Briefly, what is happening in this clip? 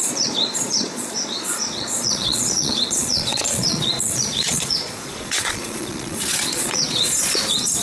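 Scattered knocks and scrapes of a trowel and hands working soil mix in a metal basin.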